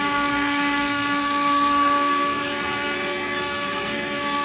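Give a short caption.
CNC router spindle whining steadily at high speed as the nesting machine cuts a wood panel. Several held tones sit over a steady hiss.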